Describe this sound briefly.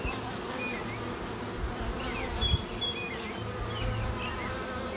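Honeybees buzzing around an open top bar hive, a steady low hum.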